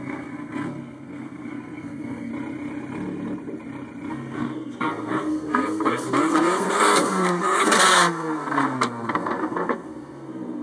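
Dodge SRT-4's turbocharged 2.4-litre four-cylinder running through a straight-pipe exhaust: idling, then revved up once about halfway through, rising in pitch for a couple of seconds and falling back to a steady idle.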